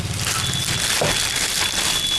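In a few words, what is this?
electric drill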